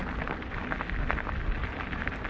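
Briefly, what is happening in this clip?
Mountain bike tyres rolling over a stony gravel trail: a steady crackle of many small clicks from stones under the tyres, with a low rumble underneath.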